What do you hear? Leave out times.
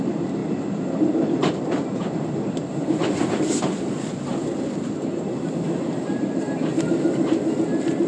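Running noise inside a Korail Line 4 electric multiple-unit train (set 341x44) moving at speed: a steady rumble of wheels on rail.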